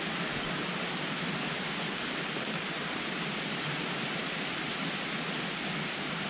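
Steady, even hiss of outdoor background noise.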